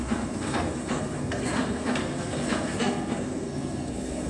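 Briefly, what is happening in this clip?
Takeuchi excavator's diesel engine running steadily, with repeated bursts of knocking and clatter from concrete and masonry debris being broken and shifted.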